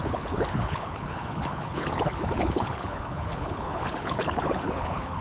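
Pool water sloshing and lapping around a swimmer holding the pool edge, with small splashes as she dips her face in and lifts it to breathe.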